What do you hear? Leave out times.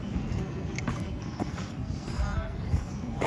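Wind on the microphone outdoors: a steady, low rushing noise, with a few light clicks.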